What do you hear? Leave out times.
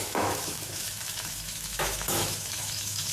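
Shallots and ginger frying in hot oil in an aluminium kadai, later with cubes of raw papaya.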